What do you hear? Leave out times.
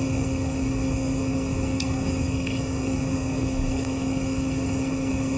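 Steady low electrical hum.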